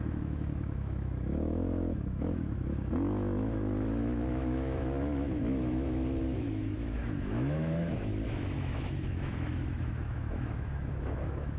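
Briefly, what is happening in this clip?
2018 Husqvarna FC450 motocross bike's single-cylinder four-stroke engine running hard under riding load, its pitch climbing and dropping over and over as the throttle is worked and the gears change.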